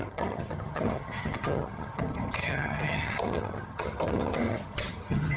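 Clicks, knocks and rattles of a built-in microwave oven being plugged in and handled in its kitchen housing. A dull thud comes about five seconds in, and at the same moment a short, high single-tone beep sounds as the microwave powers up.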